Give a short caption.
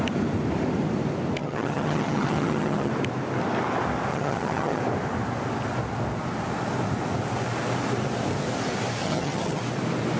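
Wind buffeting the microphone outdoors.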